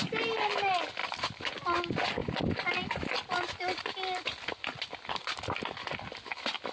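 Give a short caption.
Horses walking on a gravelly dirt road, their hooves striking the ground in irregular steps, with voices and laughter in the background.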